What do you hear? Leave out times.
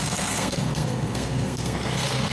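A bundle of wooden matchsticks burning in a tall flame, giving a dense crackling and rushing noise that swells and fades several times.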